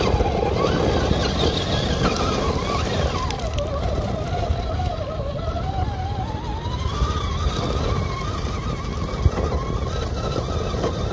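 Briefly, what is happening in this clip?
Electric motor and gear drivetrain of a 1/10-scale FTX Hi-Rock RC crawler whining, the pitch rising and falling with the throttle as it crawls over loose rock.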